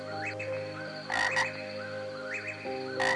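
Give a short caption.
Frogs croaking.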